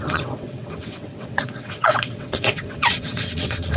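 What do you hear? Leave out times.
A young baby's short grunts and fussy whimpers, several brief ones, with light rubbing and rustling from a pad wiping his face, over a steady low hum.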